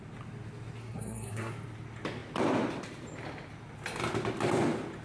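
A boat on its trailer being moved into a garage: a steady low hum, with two louder bursts of rumbling noise about three seconds and about four seconds in.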